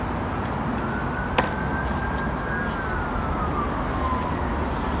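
A siren wailing, its pitch slowly rising, holding and then falling over a few seconds, over a steady low rumble. One sharp knock comes a little under one and a half seconds in.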